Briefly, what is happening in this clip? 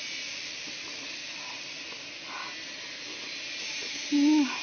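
Steady hiss of flowing river water.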